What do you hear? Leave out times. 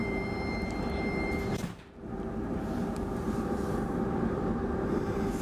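The cabin sound of an X10 electric commuter train: a steady electrical hum over rolling rumble as it pulls away.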